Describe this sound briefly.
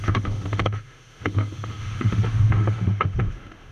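Stand-up jet ski engine running at speed under the rider, a steady drone mixed with the hiss of water spray off the hull.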